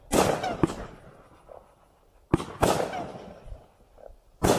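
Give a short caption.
A 500-gram consumer firework cake firing shot after shot.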